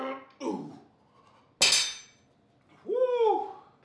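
A man straining through the last rep of EZ-bar curls: a strained groan, then a short falling grunt, then about two seconds in a single sharp metallic clank of the loaded curl bar with a brief ring, followed by a drawn-out gasping exhale.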